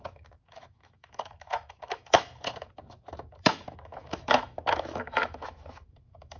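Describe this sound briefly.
A plastic toy ambulance being handled in a cardboard box: scattered clicks and knocks of hard plastic, with bouts of rustling and scraping against the cardboard and a few sharper clacks.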